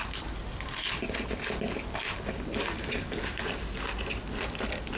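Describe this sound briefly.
Close-miked eating: biting and chewing a sugar-coated Korean twisted doughnut (kkwabaegi), heard as a dense run of small, sharp, wet mouth clicks.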